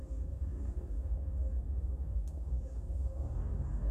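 Low, steady road and engine rumble inside a moving car's cabin, with a faint click about two and a half seconds in.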